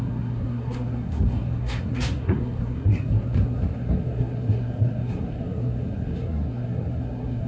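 Steady low hum from the running aquarium equipment, with a scatter of soft knocks and clicks between about one and four and a half seconds in.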